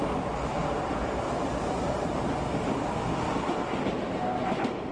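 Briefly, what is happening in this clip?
Odakyu 8000 series electric commuter train pulling out and accelerating past the platform. The motor whine rises in pitch over the rumble of the train, and the wheels clack over the rail joints.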